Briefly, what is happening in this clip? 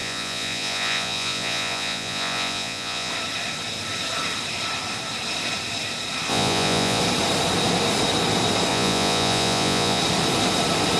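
F-35B Lightning II jet running on the ground: a steady high turbine whine of several tones over a loud rushing noise.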